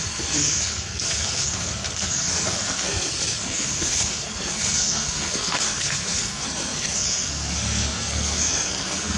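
Steady outdoor background noise with the low drone of a motor vehicle, which swells near the end, and short high chirps every second or two.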